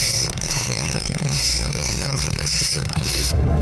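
Charter boat running steadily with wind on the microphone, a constant noise with no words. About three and a half seconds in the sound changes abruptly to a louder, deeper rumble of wind and water.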